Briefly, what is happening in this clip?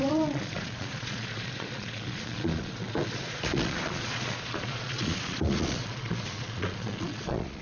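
Wooden pestle of a camel-driven sesame oil mill grinding through wet sesame seed paste in its mortar, a soft churning, stirring sound with scattered short knocks and creaks.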